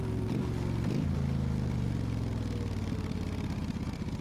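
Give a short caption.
Triumph Street Scrambler's 900 cc parallel-twin engine under way.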